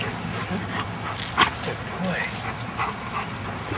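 Yellow Labrador Retriever walking on a leash beside its handler over grass, with scattered small clicks and one sharper click about one and a half seconds in.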